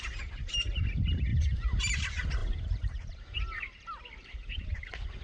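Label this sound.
birds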